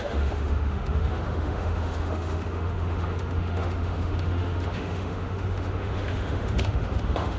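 Out on a kayak on a river: a steady low wind rumble on the microphone over running water, with a few faint knocks.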